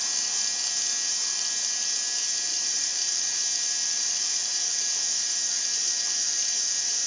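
Siku Control 32 drive motor with its plastic gearbox running steadily at 3 volts, a small electric gear motor's even whirr with a few faint steady whine tones. The output shaft turns at about 78 rpm, drawing about 40 milliamps.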